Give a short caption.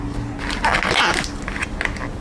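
Plastic packaging crinkled and torn open to unwrap a replacement phone battery.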